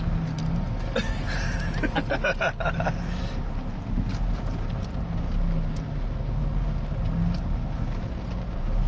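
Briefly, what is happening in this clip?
Unimog engine running at low speed as the truck crawls over rocks, a steady low rumble with a faintly wavering drone.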